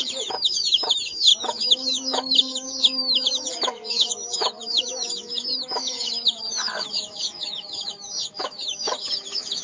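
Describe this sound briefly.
A brood of chicks peeping: a dense stream of quick, high, falling cheeps, over a mother hen clucking in short, low notes.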